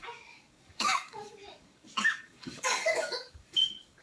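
A person coughing in short, sharp bursts, about five times at roughly one a second, from the burn of spicy chili-and-lime Takis in the throat.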